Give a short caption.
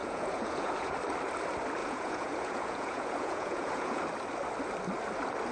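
Shallow mountain river rushing steadily over stones in a riffle.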